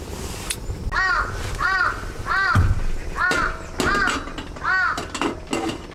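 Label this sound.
bird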